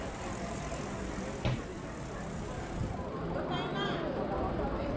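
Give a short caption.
Bicycle ride in city traffic heard from a camera on the rider.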